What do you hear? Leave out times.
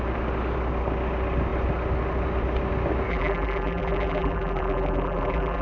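Two Class 37 diesel locomotives approaching, their English Electric V12 engines running as a steady drone that slowly grows louder.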